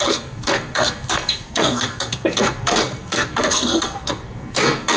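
A large metal spoon knocking and scraping against a stainless steel bowl while egg, bean sprouts and BBQ pork are stirred together, an irregular clatter of about four knocks a second.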